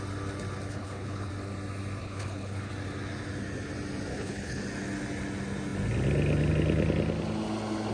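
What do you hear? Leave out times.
Mowrator S1 Pro battery-electric remote-control mower running over a lawn, a steady motor hum and whine.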